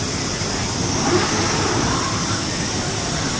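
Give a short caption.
Steady hiss of machinery and hall noise, with brief whirring sweeps from the gantry robots' linear axes moving.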